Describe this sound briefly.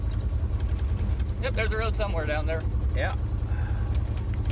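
Loud, steady low rumble of a roofless Lincoln driving on a rough dirt road: engine, tyre and wind noise through the open cabin, with occasional short rattles.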